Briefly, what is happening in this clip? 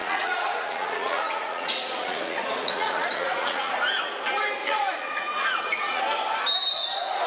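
Basketball dribbling on a hardwood gym floor amid shouting players and crowd voices, echoing in a large gym.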